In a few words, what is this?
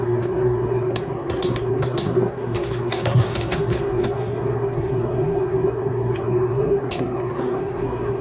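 hum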